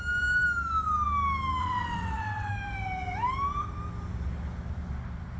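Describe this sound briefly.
Emergency vehicle siren in a rapid yelp.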